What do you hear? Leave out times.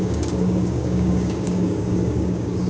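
Steady low hum of supermarket refrigerated display cases, with a few faint clicks and packaging rustles.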